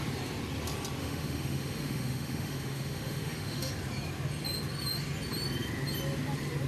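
Steady low rumble of motor traffic and engines.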